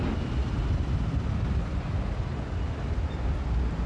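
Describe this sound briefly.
City road traffic: vehicles running past in a steady rumble, with faint engine tones sliding in pitch as they pass.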